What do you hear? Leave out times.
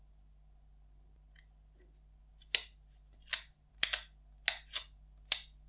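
Fingertips tapping and clicking on the plastic-wrapped cardboard box of an iPhone 11 Pro Max.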